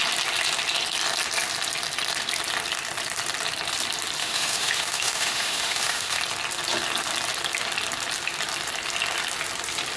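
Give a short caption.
Patra rolls sizzling in shallow oil in a non-stick pan as they are turned onto their other side.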